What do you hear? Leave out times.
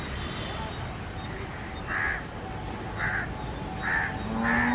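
Crows cawing, about six short caws mostly in pairs, over a steady low rumble.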